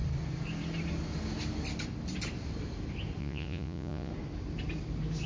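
Small birds chirping outdoors: short, high chirps every second or so, with a few sharper squeaks about one and a half seconds in, over a steady low background rumble.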